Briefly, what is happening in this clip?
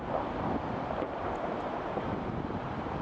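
Steady wind rumbling on the microphone, with faint scattered pops of distant fireworks.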